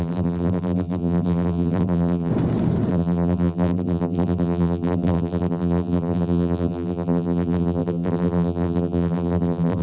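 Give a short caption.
Cabin noise of an Airbus A330-300 on its takeoff roll and liftoff.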